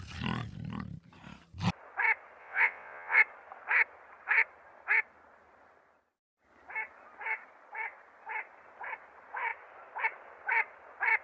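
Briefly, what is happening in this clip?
A run of animal calls in three parts. First come high, wavering calls.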